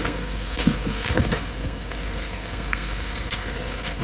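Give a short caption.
Hands handling a paper journal page and craft supplies on a tabletop: irregular paper rustles, taps and clicks.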